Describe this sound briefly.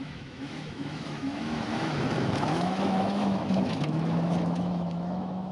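Rally cars passing on a gravel stage, engines under hard throttle with tyre and gravel noise, in two loud passes that build and fade.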